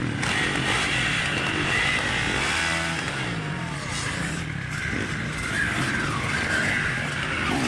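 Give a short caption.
Enduro dirt bike engines revving on the course, their pitch rising and falling as the riders open and close the throttle.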